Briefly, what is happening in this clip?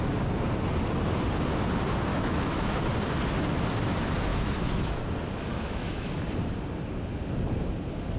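Ocean surf washing on the beach, with wind buffeting the microphone.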